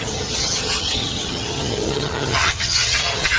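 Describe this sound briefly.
Car wash vacuum running with a steady rushing hiss while its crevice nozzle is worked over a fabric car seat.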